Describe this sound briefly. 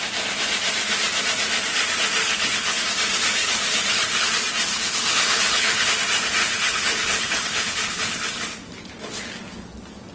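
Chopped charcoal rattling across a wooden-framed sieve screen as it is shaken back and forth, the fines sifting through: screening the charcoal to sort it by size.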